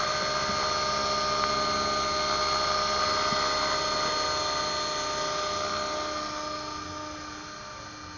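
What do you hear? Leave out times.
Radio-controlled model helicopter in an Agusta 109 scale fuselage flying overhead: a steady high whine of its electric motor and spinning rotor.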